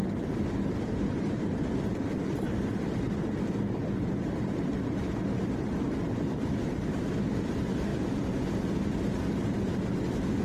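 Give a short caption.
Road noise of a car cruising at highway speed, heard inside the cabin: a steady drone of tyres and engine.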